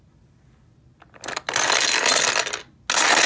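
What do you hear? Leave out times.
Plastic Lego bricks clattering against each other in a clear plastic tub as a hand rummages through them.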